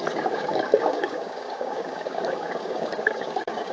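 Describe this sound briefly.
Underwater sound picked up through a dive camera's housing.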